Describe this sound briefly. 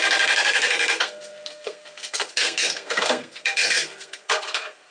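Hammer rapidly striking the steel body structure of a car front end held under tension on a frame-straightening pull, tapping the metal to relieve it so the pull takes. The blows come in quick runs with short pauses between them.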